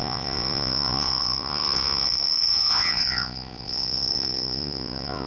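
Crickets trilling in a steady high-pitched whine, swelling louder for about a second a little before the middle, then easing back.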